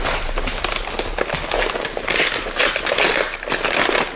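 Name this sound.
plastic and paper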